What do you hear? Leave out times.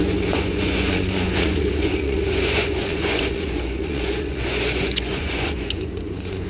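Steady low rumble with a faint hum under it, plus light rustling and a few soft clicks while fishing line is pulled in hand over hand from an ice hole.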